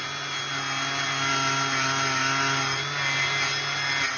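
Black & Decker Wizard rotary tool running steadily with a small wire brush wheel scrubbing the bare metal of a stripped diecast toy car body. A steady motor hum sits under the rubbing hiss of the bristles.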